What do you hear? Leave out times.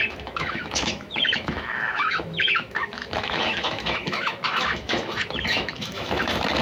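Several budgerigars chattering in short, irregular chirps, with brief wing flutters.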